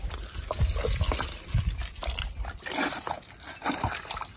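Hands digging and squelching through wet mud, with a string of irregular wet clicks and small splashes.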